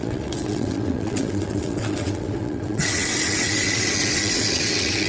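Steady low machine hum. A sharp click comes just after the start, and a second click about halfway sets off a steady hiss that stops near the end.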